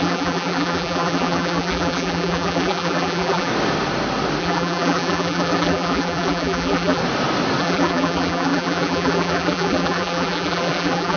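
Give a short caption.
Welding-wire no-twist coiler running as it lays wire down into a carton.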